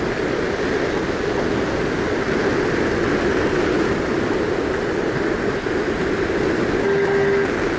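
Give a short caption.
Low, steady background hiss from an open microphone.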